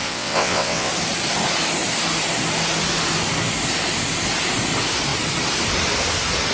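Pressure-washer lance spraying a steady jet of water onto a car's door and fender, rinsing the washed paint with an even hiss.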